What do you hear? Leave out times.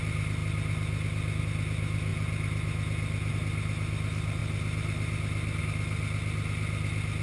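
Flatbed boom truck's engine running steadily with a low hum while driving the knuckle-boom crane's hydraulics to lift a pickup bed.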